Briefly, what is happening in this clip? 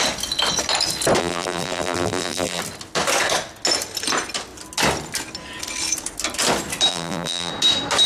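Hammer and chisel knocking and prying broken tile block and mortar out of a damaged wall: irregular sharp knocks and clinks.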